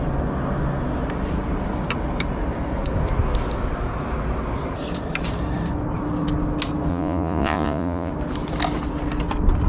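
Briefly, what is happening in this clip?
Scattered light clicks, taps and scrapes of small metal parts and hand tools being handled, over a steady low background hum.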